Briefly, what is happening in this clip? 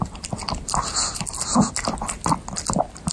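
A Pomeranian eating soft wet dog food from a plate: close-up wet chewing with many irregular small clicks and smacks.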